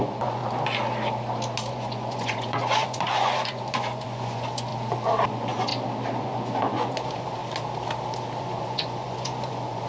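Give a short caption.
Metal spatulas scraping and tapping on a plastic cutting board as fish cake paste is spread onto slices of bread, with frequent short clicks. A steady low hum runs underneath.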